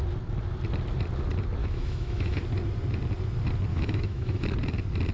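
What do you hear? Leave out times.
Wind buffeting an action camera's microphone on a moving bike, a steady heavy rumble, with crackling and scraping from the ride over a rough dirt track.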